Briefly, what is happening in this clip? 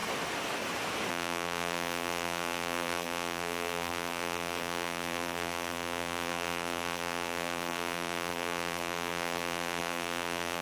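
Steady rain falling on garden conifers, hedges and lawn: an even hiss that holds at one level throughout.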